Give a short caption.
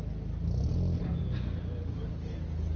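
Busy downtown street traffic: car engines running and idling at an intersection, a steady low hum.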